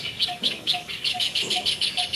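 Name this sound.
birds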